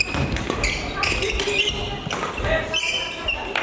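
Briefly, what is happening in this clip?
Badminton hall ambience: repeated sharp racket strikes on shuttlecocks and shoe squeaks on the court floor, with voices of players and spectators in the background, all echoing in the large hall.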